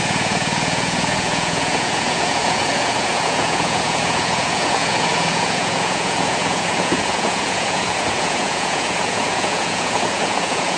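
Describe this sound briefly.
Heavy rain falling steadily on a road.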